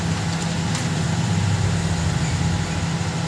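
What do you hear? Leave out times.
Steady low hum of a running fan or blower motor, with a few light clicks and taps here and there.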